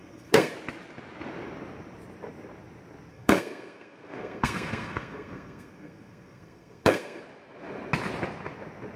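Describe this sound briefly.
Aerial fireworks display.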